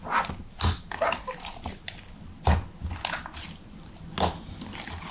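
Clear slime mixed with hydrated instant snow being squeezed and kneaded by hand in a plastic tub: wet squelches with sharp pops, the three loudest about two seconds apart.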